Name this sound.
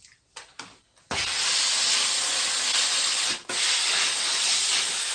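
steam iron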